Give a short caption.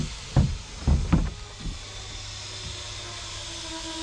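Knocks and thuds of someone moving about on a wooden zip-line landing deck and step box.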